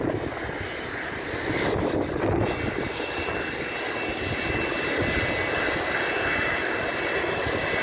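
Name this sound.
jet engine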